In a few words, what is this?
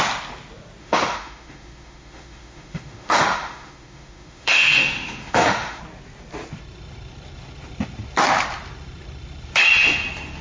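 baseball glove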